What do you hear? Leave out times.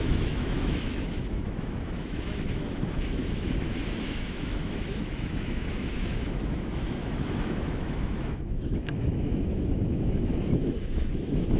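Loud, gusting wind buffeting the microphone, with the noise heaviest in the low end.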